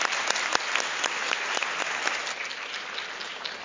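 Audience applauding, the clapping thinning and fading away toward the end.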